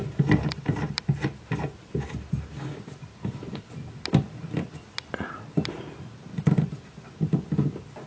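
Irregular small clicks, taps and scrapes of a union fitting being threaded and tightened by hand onto a copper pipe, with a few dull knocks from handling the pipework.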